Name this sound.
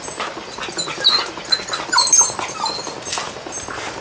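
dog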